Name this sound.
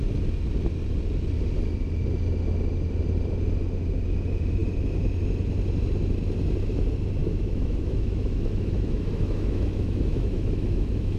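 motorcycle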